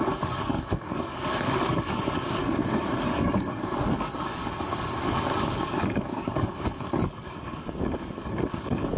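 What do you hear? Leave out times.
Steady rushing noise of a dog sled moving along the trail, with wind on the microphone.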